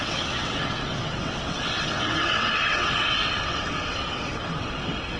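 Steam locomotive hissing steam, a steady hiss that swells about two seconds in and then eases off.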